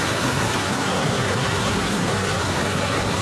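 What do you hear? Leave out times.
Combine harvester running steadily while cutting a wheat crop, a dense, even machine noise.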